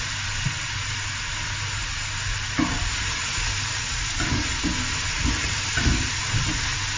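Chopped onion sizzling steadily as it fries in oil in a stainless-steel pot. From about two and a half seconds in, a wooden spoon scrapes and knocks against the pot as the onion is stirred.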